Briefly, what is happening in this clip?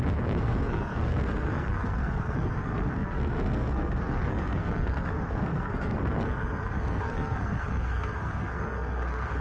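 Loud, steady wind buffeting on the microphone of a bicycle-mounted camera riding in a pack of racing cyclists at about 35 km/h.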